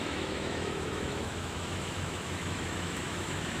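Steady low rumble of distant engine noise, with a faint hum that fades out about one and a half seconds in.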